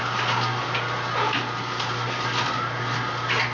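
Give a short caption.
Electric juicer running with a steady motor hum, with irregular crunching and crackling as leafy greens are pushed down its chute and shredded.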